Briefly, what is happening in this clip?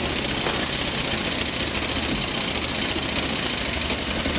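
Diesel generator engine running at a steady speed, with a fast, even clatter.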